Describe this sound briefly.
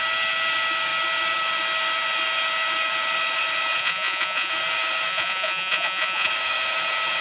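Small electric transfer pump running steadily with a constant whine, circulating vinegar through a tankless electric water heater to descale it.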